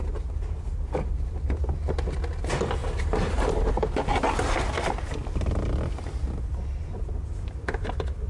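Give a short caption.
Small screwdriver prying and scraping at a car's plastic seat belt pretensioner cover and trim: scattered sharp clicks.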